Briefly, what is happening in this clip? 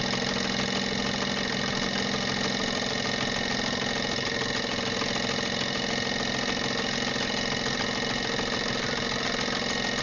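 Two small live-steam model engines running together, a Mamod steam tractor and an old German vertical-boiler steam engine: a steady mechanical running sound with a constant hiss and no change in pace.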